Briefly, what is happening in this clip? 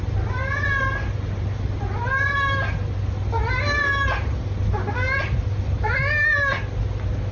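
Flame point Siamese cat meowing repeatedly while carrying a toy in its mouth.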